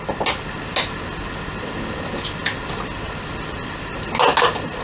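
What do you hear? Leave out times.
Eggs being cracked on the rim of a plastic mixing basin.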